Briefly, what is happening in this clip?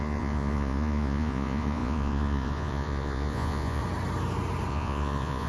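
Truck engine idling steadily, with a steady hum that comes and goes several times.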